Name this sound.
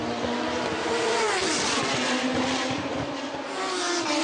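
race car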